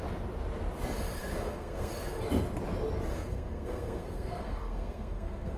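Kawasaki R62 subway car running through a tunnel, heard from inside the car: a steady rumble of steel wheels on rail. About a second in, the wheels squeal high-pitched for about a second and a half.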